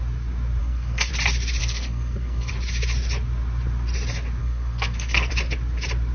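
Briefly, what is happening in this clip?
Long-haired domestic cat making a series of short, breathy hiss-like sounds through its wide-open mouth, with a few faint clicks between them. A steady low hum runs underneath.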